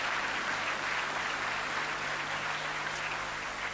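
A large audience in a hall applauding with steady, even clapping.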